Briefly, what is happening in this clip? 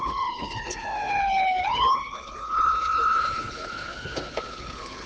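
A siren wailing.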